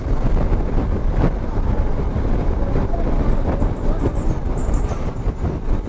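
Honda CB200X motorcycle riding at speed: a steady rumble of wind over the microphone, with engine and road noise underneath.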